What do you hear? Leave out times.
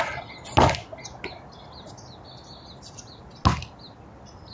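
Basketball on an outdoor hard court.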